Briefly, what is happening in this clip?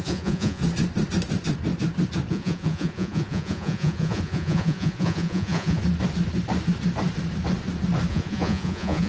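Steam locomotive working a heavy freight train at low speed, its exhaust beating in a fast, even rhythm with a hiss of steam.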